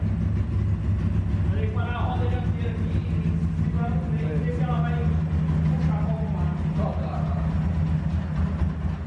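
Small Honda motorcycle's engine idling steadily as the bike is positioned on a chassis dynamometer's roller.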